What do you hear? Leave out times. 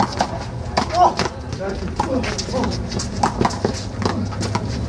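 A small rubber handball being hit by hand and smacking off the wall during a rally, with many sharp, irregular smacks. Voices can be heard in the background.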